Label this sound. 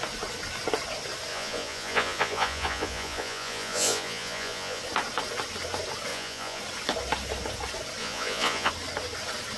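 clicks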